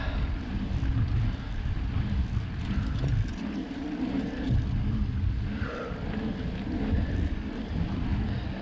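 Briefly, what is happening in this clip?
Wind buffeting the camera microphone on a moving bicycle: a steady, uneven low rumble.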